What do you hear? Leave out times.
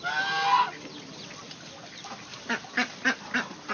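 A mixed flock of farmyard ducks, chickens and geese calling on and off. The calls come singly and in short runs.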